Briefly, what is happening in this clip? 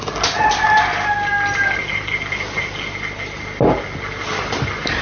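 Hot maple syrup trickling from a pot through a cheesecloth-lined strainer into a glass mason jar.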